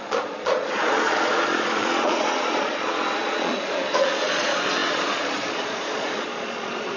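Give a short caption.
Cordless jigsaw cutting a wooden stair stringer, a steady power-tool hum.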